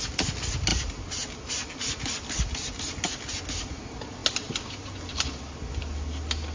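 Wheel brush scrubbing the inside of a wet alloy wheel barrel in quick back-and-forth strokes, about four a second. The scrubbing stops about three and a half seconds in, leaving a few light clicks and taps over a low hum.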